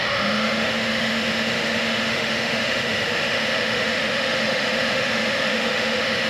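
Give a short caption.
Bench-mounted 7-inch electric sander/polisher switched on.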